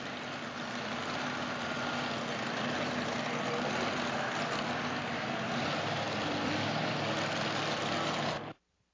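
Supercharged engine of a two-wheel-drive pulling truck idling steadily at the starting line before a pull. The sound cuts off abruptly near the end.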